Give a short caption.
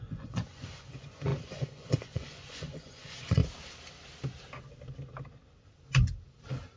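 Plastic wiring connectors and cable being handled and plugged together behind a car's rear-view mirror: scattered small clicks and knocks over a low rumble of handling.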